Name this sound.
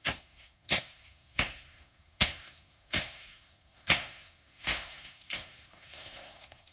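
hand tool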